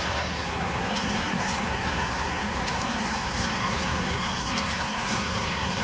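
Tractor engine running steadily while pulling a cultivator, an even drone with no change in pace.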